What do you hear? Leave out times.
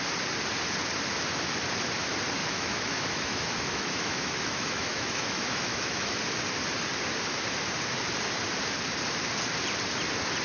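Floodwater rushing steadily, an even, unbroken water noise.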